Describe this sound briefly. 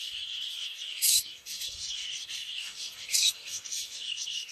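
Parrots chattering steadily.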